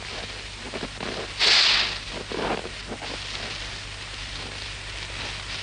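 Rustling of hay from a moving haystack: one louder swishing rustle a little under two seconds in, then a few fainter rustles, over a faint low hum.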